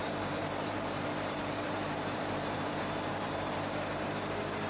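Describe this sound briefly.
A room full of cotton carding machines running together.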